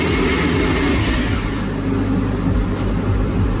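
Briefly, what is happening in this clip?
Diesel-powered Atlas Copco portable screw air compressor running.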